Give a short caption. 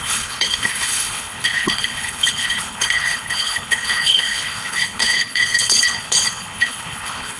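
Sliced onion being tipped out of a bowl into a pot of vegetables.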